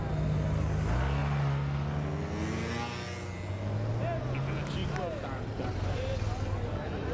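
Ferrari sports car engine accelerating past, revs climbing and stepping down with a gearshift, then rising again, with crowd voices around it.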